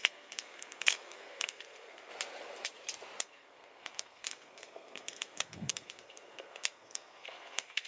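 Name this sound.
fire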